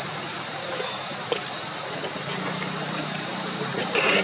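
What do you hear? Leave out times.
Steady, high-pitched drone of cicadas.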